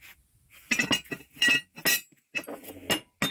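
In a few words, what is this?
belt sander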